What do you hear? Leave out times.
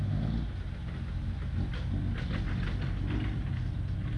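Diesel engine of a six-wheel dump truck, revving up and down repeatedly as the truck works through loose soil at an excavator.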